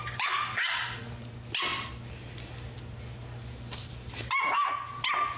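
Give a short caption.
Westie (West Highland White Terrier) puppy barking in short, high-pitched yaps.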